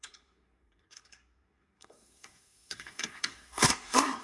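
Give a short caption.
Metal hand tools clinking and knocking against car parts: a few scattered clicks.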